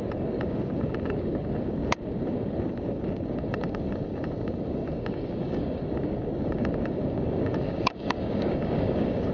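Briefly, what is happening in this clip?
ATV running steadily as it ploughs through deep snow, heard as a dense low rumble with scattered sharp knocks.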